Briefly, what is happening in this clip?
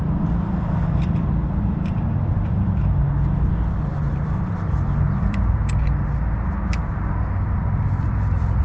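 A steady low engine drone, with a few faint light clicks over it.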